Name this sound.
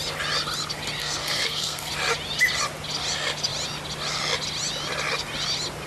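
bird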